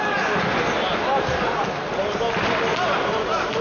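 Football kicked between players, a few dull thuds of boot on ball, with players' shouts from the pitch over the open-air background.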